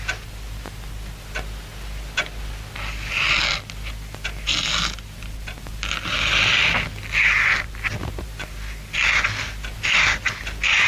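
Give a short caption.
A pen scratching across paper in a run of short strokes, with scattered light ticks and taps between them, over a low steady hum.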